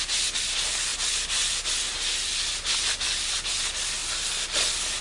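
Cloth rubbing a finish onto a carved wooden walking stick: quick, even back-and-forth wiping strokes, about three a second.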